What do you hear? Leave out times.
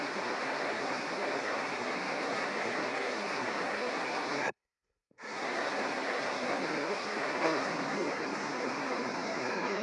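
Torrent of floodwater rushing down a city street: a loud, steady rush of water.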